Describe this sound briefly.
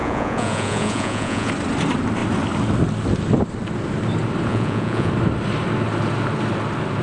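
Foton Forland dump truck's engine running as it drives past close by, with engine and tyre noise.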